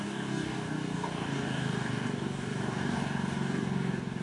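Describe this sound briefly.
Sears 600 garden tractor's small engine running as the tractor pushes dirt with its front blade, the engine note rising and falling.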